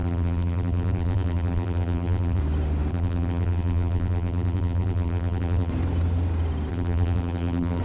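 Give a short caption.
Diesel engine of an all-terrain vehicle droning steadily, heard from inside its cab while driving over tundra.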